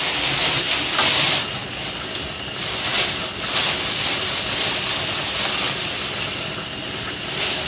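Food frying in a pan, a steady sizzling hiss that swells a few times.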